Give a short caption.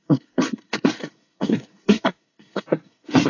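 Irregular knocks, thumps and scrapes of household things being picked up, moved and set down while a floor is cleared for cleaning.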